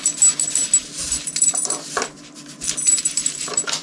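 Paracord being pulled through a metal collar ring: soft rustling of the cord with light, irregular clinks of the metal hardware.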